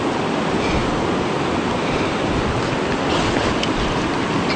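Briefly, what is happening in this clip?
Steady rushing of a river running over a rocky riffle.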